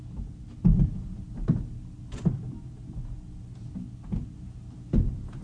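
A few scattered knocks and thumps on a stage as a performer walks across it and takes up an acoustic guitar, the loudest about a second in and another near the end, over faint room tone.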